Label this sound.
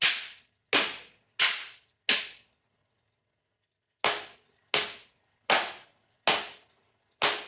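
baking tray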